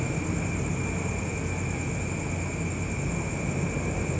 Soundscapes > Other
250729 2928 PH Early morning in a calm filipino suburban area
Early morning atmosphere in a calm Filipino suburban area, with fog horn. I made this recording at about 4:00AM, from the terrace of a house located at Santa Monica Heights, which is a costal residential area near Calapan city (oriental Mindoro, Philippines). One can hear the atmosphere of this place early morning, with crickets and other insects chirping, as well as very distant roosters,, fishermen’s motorboats, machineries, cows mowing, dog barking, and more. At #12:10, one can hear clearly the fog horn of a ship leaving the harbour of the city. Recorded in July 2025 with an Olympus LS-P4 and a Rode Stereo videomic X (SVMX). Fade in/out applied in Audacity.
motorboat, rooster, early-morning, soundscape, calm, roosters, dog, breeze, dogs